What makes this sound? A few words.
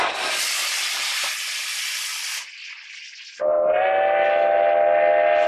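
steam whistle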